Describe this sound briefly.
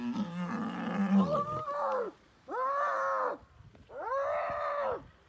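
Lion growling as it mauls a hyena.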